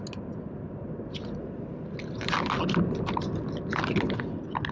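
Crinkling and rustling of a freeze-dried meal pouch being handled after hot water is poured in, the contents stirred and the pouch's zip seal closed. A few faint clicks at first, then bursts of sharp crackling from about two seconds in.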